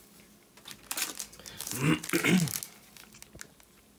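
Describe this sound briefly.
A foil wrapper of a Panini NBA Hoops trading-card pack is crinkled in gloved hands.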